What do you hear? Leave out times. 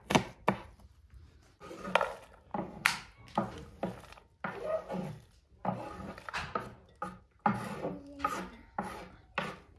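Kitchen knife chopping onion on a wooden board.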